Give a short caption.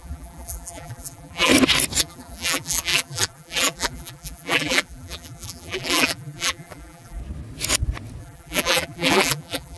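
Plastic Lego Technic parts clattering and clicking as hands rummage through a pile of pieces and handle them.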